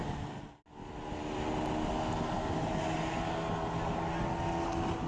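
Small outboard motor on a mini speedboat running steadily at full throttle, with a hiss of water and wind over it. The sound fades out briefly about half a second in, then the engine comes back steady.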